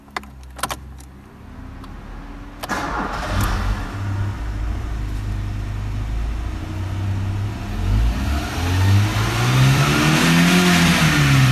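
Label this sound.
car engine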